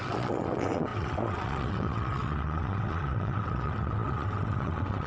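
Motorcycle engine running steadily while riding, mixed with wind and road noise on the microphone.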